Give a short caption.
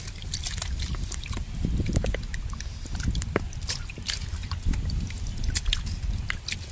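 Water sloshing and trickling, with small splashes and drips, as raw chicken pieces are rubbed and washed by hand in a metal pot of water, over a steady low rumble.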